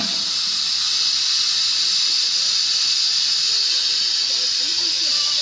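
BR Standard Class 4MT 4-6-0 steam locomotive letting off steam: a loud, steady, high hiss that builds over the first second or so, then holds.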